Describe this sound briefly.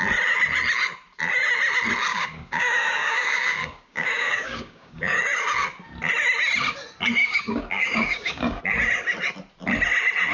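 A piglet squealing, high-pitched and nearly nonstop while it is held upside down and castrated.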